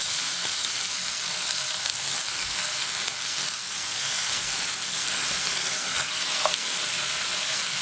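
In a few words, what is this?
frying meat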